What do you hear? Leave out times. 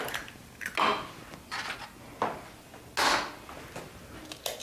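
Eggs being cracked one after another against a metal mixing bowl.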